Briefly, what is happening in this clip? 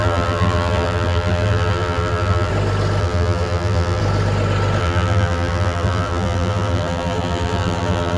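1976 Kenworth K100 cab-over truck's diesel engine idling steadily.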